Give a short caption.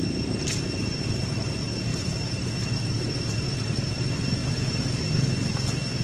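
Steady outdoor background.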